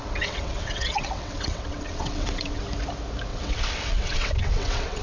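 Water sloshing and splashing in a boat's livewell as hands grab at the perch in it, over a low rumble and a faint steady hum. Louder low thumps come near the end.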